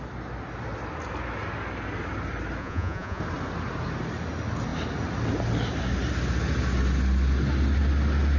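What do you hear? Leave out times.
A motor vehicle passing on the street.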